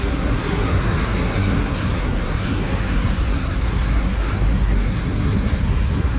Renai Road, Da'an District - Walking through the partition Island
Walking through the partition Island, Traffic noise